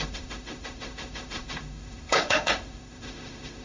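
Painting tools being handled on a hard work table: a few faint taps and scratches, then three sharp clicks in quick succession about two seconds in.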